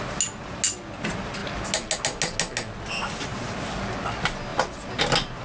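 A spoon clicking and scraping against a frying pan as a lump of miso is worked into the sauce ingredients: a quick, irregular run of light clicks.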